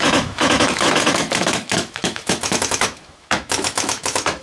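Paintball markers firing in rapid strings of sharp pops, several shots a second, with a brief pause about three seconds in.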